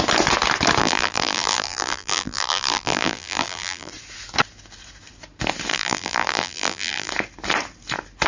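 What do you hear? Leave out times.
Paper and clear tape crinkling and tearing as handmade taped paper blind bags are opened and handled, in loud bursts with quieter rustling and small taps between.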